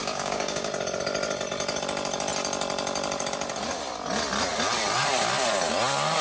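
Chainsaw engine running at a steady speed, then from about four seconds in revving up and down repeatedly, about once a second.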